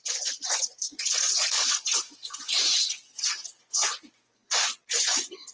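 Plastic Ziploc bag crinkling in irregular bursts as it is handled and pulled off a flattened chicken breast.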